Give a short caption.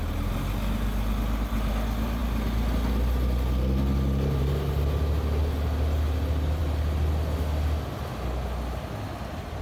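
Heavy diesel engines running steadily.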